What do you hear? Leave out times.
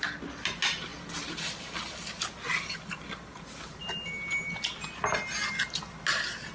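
Metal knife and fork clinking and scraping on a plate as a steak is cut, in scattered sharp clicks.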